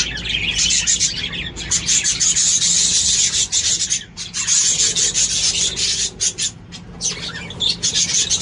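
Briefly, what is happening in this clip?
A flock of caged birds, cockatiels among them, chattering and chirping continuously in a dense, overlapping din that swells and dips.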